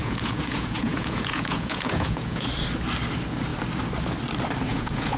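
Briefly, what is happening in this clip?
Hands handling a motorcycle helmet's fabric-covered liner padding, with scattered light clicks and rustles as the padding is pressed and snapped back into place over the speaker wire.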